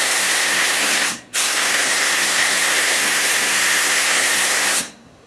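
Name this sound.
spray gun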